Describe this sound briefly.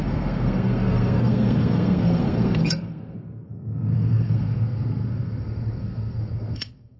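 Low, steady rumble of an engine running nearby.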